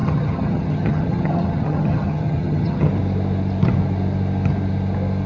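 Basketball bouncing on an asphalt court: a few sharp thuds spaced just under a second apart in the second half. Under them runs a steady low mechanical hum.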